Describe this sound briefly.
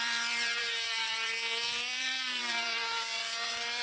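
Fox .36X two-stroke glow engine of a model airplane running at high speed in flight.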